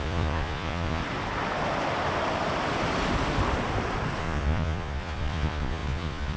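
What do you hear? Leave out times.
Whitewater creek rapids rushing and splashing right around a kayak.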